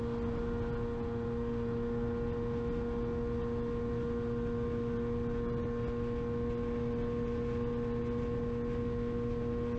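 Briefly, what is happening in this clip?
Lambretta GP125 scooter's two-stroke single-cylinder engine at full throttle.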